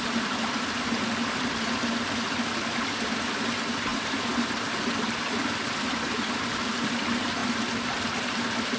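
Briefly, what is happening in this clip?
Mountain valley stream flowing, a steady, even rush of water.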